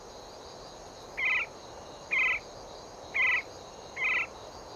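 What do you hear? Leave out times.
Night-time forest ambience of frogs and insects.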